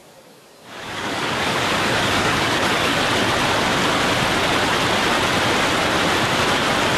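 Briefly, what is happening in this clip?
Flowing water.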